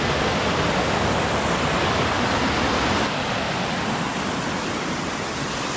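Steady rushing of running water, with a low wind rumble on the microphone that eases about three seconds in.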